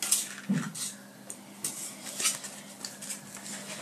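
Light, scattered clicks and rattles of small plastic parts being handled: a slot car body being readied to fit onto its chassis, with its controller wires being moved.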